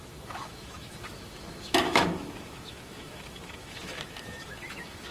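Tap water running into a sink and splashing over hands rinsing a peach, a steady hiss. One short, louder knock or splash about one and a half seconds in.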